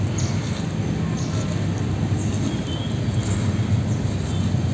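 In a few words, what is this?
ambience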